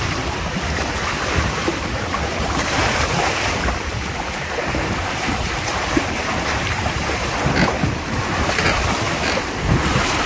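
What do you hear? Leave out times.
Wind buffeting the microphone over water rushing and splashing along the hulls of a Windrider 17 trimaran sailing through choppy water.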